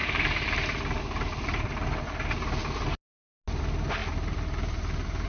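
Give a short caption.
Swaraj 744 XT tractor's three-cylinder diesel engine running steadily under load as it drags a weighted implement through tall grass.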